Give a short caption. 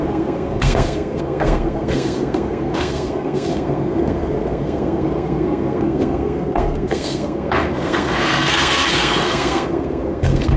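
Plastic food packaging being handled: scattered sharp clicks and taps of plastic trays and film.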